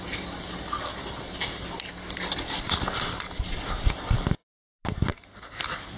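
Dogs eating wet food from metal bowls: quick wet smacks of chewing and licking and small clicks of teeth and tongues against the bowls, busiest in the second half. The sound cuts out for about half a second near the end, followed by a few sharper clicks.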